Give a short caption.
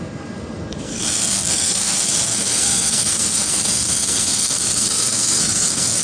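Handheld fiber laser welder welding 1 mm stainless steel sheet.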